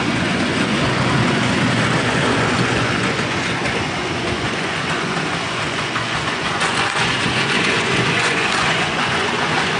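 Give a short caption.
Several battery-powered Plarail toy Shinkansen trains running at once on plastic track: a steady whirring and rattling of small motors and plastic wheels, with many small clicks.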